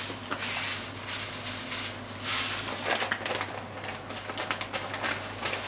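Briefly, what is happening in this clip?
Diced chicken, onion and corn sizzling in oil in a frying pan, a steady crackle with many small pops and spits.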